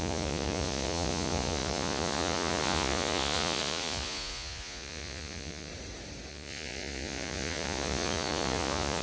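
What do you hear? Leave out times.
Small sea waves breaking and washing up a shingle beach, with some wind rumble on the microphone.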